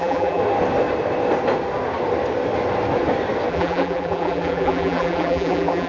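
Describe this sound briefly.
Hankai Tramway streetcar running along street track, heard from inside the car: a steady whine over the rumble of wheels on rails.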